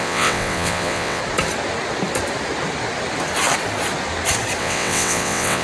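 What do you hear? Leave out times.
Steady rushing of a shallow creek.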